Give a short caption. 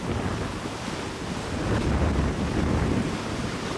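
Sea water rushing and breaking along the hull of a Swan 86 sailing yacht moving fast under sail, with wind buffeting the microphone.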